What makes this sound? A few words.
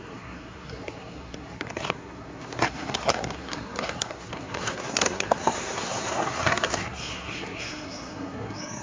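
rustling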